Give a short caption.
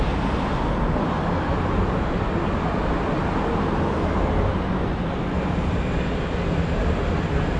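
City street traffic.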